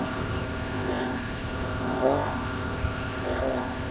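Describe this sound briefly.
CNC oscillating knife cutting machine cutting EPE foam: a steady hum under pitched drive-motor whines.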